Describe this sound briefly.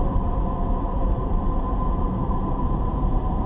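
Steady low rumble of a car's engine and tyres on the road, heard from inside the cabin while driving.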